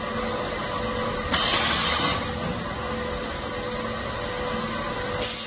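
Gasket-strip cutting machine running its automatic cutting cycle: a steady motor and belt-feeder hum, broken twice by a short loud hiss about four seconds apart as the cutter works through a cut.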